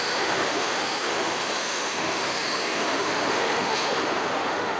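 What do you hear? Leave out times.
Freight cars of a long freight train rolling past close by, wheels running steadily on the rails.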